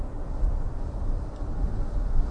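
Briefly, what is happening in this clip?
Low, steady rumble of a Boeing 767's jet engines at taxi power.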